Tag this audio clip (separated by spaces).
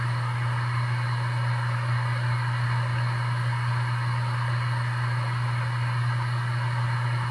Retrocomputing SCSI2 SCSI PC Computers Datacenter Workstation